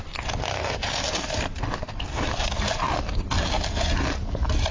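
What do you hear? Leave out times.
Close-up crunching of shaved ice dusted with milk powder, bitten and chewed in irregular crackling crunches, mixed with a metal spoon scraping the plastic bowl, over a steady low rumble.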